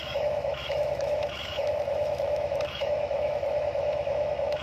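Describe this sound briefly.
Electric motors and gearboxes of a Huina radio-controlled toy excavator whining steadily as the arm and bucket move, with several short breaks and clicks as the controls change direction.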